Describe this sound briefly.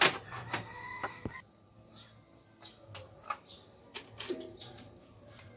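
Chickens clucking in the background, with a few sharp clicks and knocks.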